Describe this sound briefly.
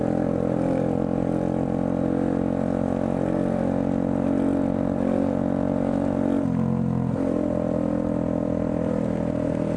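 Motorcycle engine running steadily at low speed.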